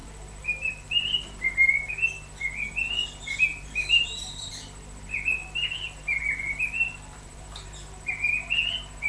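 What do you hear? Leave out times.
A parrot chirping.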